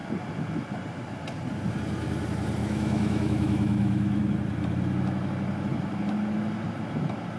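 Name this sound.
crane truck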